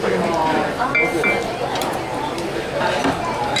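Chopsticks clinking against bowls: a few sharp clinks, one ringing briefly, over low voices.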